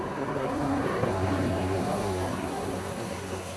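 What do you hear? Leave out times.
A large vehicle passing: steady engine noise, a low hum under a broad rush.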